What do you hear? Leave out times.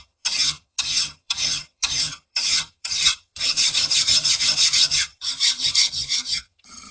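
A loud knock and light handling as a wooden block and the hatchet head are set up in a bench vise.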